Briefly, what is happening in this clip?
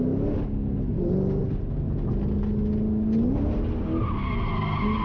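Ford Mustang GT's 4.6-litre three-valve V8, heard from inside the cabin, revving up and falling back again and again through a drift run.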